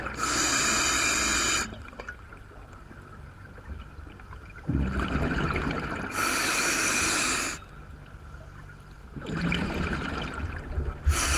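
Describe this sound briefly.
Scuba diver breathing through a regulator underwater.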